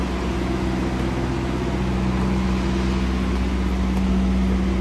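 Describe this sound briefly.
Steady engine hum with a few held low tones that keep their pitch, running at an even speed.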